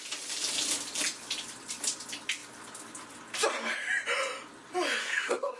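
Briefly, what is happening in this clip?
A bucket of ice water is dumped over a person's head and splashes down into a shower, with a short squeal as it hits.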